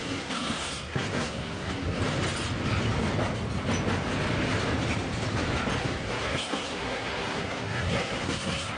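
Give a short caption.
Bombardier Traxx electric locomotive hauling a container freight train past.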